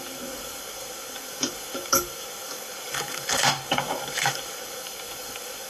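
A few light clicks and taps from fly-tying tools being handled at the vise, the loudest a sharp click a little over halfway through, over a faint steady hum.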